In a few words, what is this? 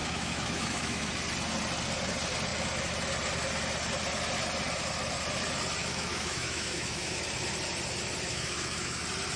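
lawn tractor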